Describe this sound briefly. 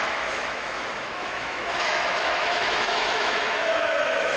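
Ice hockey play in an echoing indoor rink: a steady wash of skates on the ice, a few sharp knocks of sticks or puck, and distant shouting voices.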